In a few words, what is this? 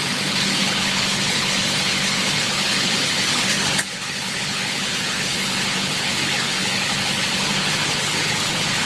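airplane engine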